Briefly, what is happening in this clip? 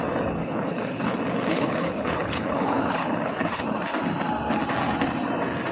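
Oxy-acetylene welding torch flame hissing steadily while fusion-welding copper sheet with a filler rod, with occasional light crackles.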